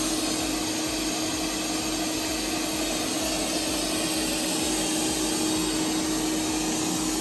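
ZOOZEE Z50 robot vacuum cleaner running on carpet with strong suction: a steady fan whir with a steady hum under it as it drives across the floor.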